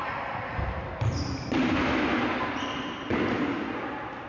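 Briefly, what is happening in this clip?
Rubber dodgeballs smacking and bouncing on a hardwood gym floor: a few sharp slaps.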